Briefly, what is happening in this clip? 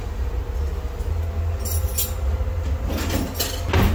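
Washed dishes being lifted off a drying mat and put away.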